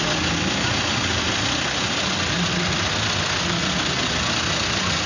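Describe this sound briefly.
A John Deere utility tractor's diesel engine running steadily at low speed as it tows a passenger tram.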